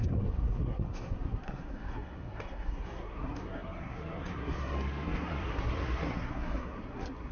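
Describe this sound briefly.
Street traffic.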